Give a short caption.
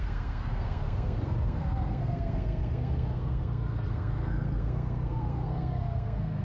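Emergency-vehicle siren wailing.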